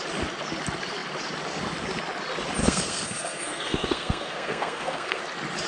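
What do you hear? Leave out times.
Small, shallow stream running over a stony bed: a faint, steady rush of water, with a few light clicks and rustles over it.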